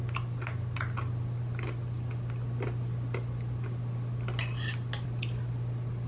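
Small scattered clicks of a metal spoon against a bowl while ice cream is scooped and eaten, with a denser cluster about four and a half seconds in. A steady low hum runs underneath.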